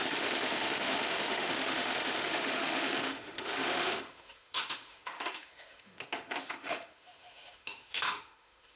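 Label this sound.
sewing machine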